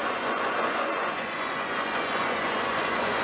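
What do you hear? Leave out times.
Romi Bridgeport EZ Path CNC lathe running under power.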